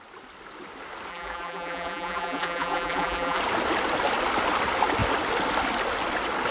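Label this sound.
water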